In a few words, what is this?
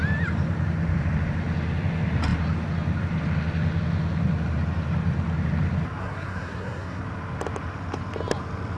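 tractor engine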